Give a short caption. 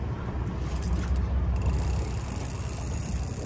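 Boat engine running at idle, a steady low rumble.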